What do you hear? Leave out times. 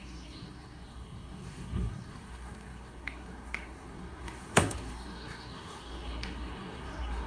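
Scattered light clicks and taps of kittens' claws and a plastic toy ball on a metal floor drain grate.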